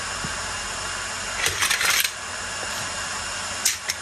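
A steady low drone throughout, with a short scraping hiss about two seconds in and a few light metallic clinks near the end, from hands handling tools and parts during brake work on a car.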